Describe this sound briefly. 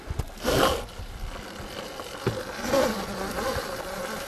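Electric dirt bike motor whining steadily while riding a trail, with a few short, louder rushes of noise along the way.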